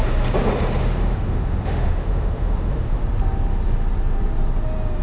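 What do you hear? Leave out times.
Car being driven slowly, heard from inside the cabin: a steady low engine and road rumble.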